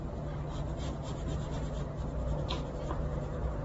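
Oil pastel rubbing on sketchbook paper in short, repeated strokes as a sky is coloured in; faint.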